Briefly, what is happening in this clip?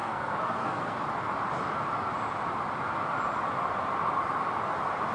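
Distant jet noise from a twin-engine regional jet with rear-mounted turbofans on landing approach.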